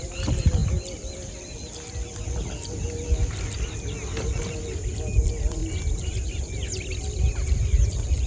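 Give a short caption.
Outdoor ambience: wind buffeting the microphone in uneven low gusts, over a faint steady high hiss, with a few soft clicks and knocks.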